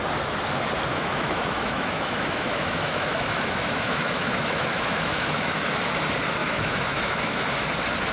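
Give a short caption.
Small rocky brook rushing over stones and a low cascade: a steady, even rush of running water.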